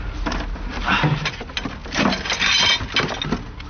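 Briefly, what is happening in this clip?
Scrap metal being thrown onto a pile: repeated clanks and crashes, some of them ringing, over a steady low rumble.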